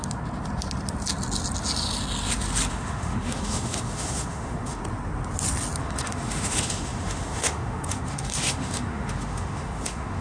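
Masking tape being peeled off a bike frame and a paper-backed decal rubbed down by hand: scraping and crackling of tape and paper, scattered small clicks, and a sharp click about seven seconds in.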